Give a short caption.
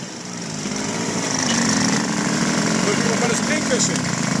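Small moped engine accelerating.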